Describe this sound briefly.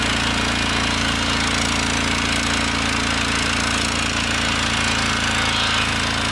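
Lucas Mill swing-blade circular sawmill running at full speed as the blade rips through a log.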